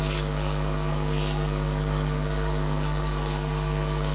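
Steady electrical mains hum from the lecture's sound system: a buzz made of many evenly spaced tones, unchanging throughout. A few faint bits of whispering come through, as the prayer is recited under the breath.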